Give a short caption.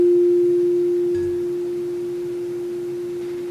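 Quartz crystal singing bowl ringing out on a single pure, steady tone that slowly fades away.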